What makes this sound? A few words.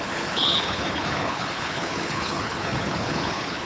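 ambient noise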